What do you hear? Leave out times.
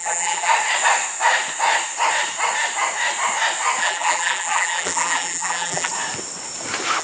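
Rainforest insect chorus.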